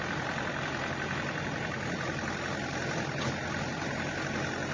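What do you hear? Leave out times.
Farm tractor's diesel engine running steadily with no change in speed, heard close up from the driver's seat while the tractor is driven.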